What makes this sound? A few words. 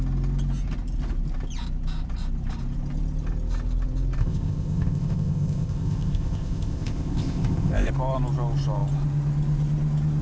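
car engine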